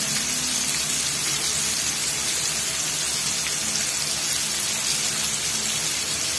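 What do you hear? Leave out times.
Coated chicken pieces deep-frying in oil in a wok, a steady crackling sizzle.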